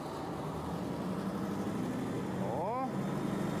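Car engine idling steadily moments after a cold start, with a brief voice near the end.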